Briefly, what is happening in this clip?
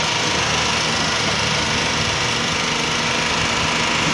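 An engine running steadily at idle, a constant low hum.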